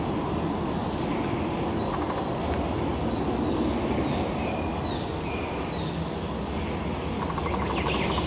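Bird calls over a steady low outdoor noise: a short high chirp repeated about every two to three seconds, with fainter, lower calls between.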